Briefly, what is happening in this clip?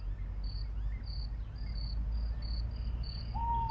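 Woodland ambience fading in.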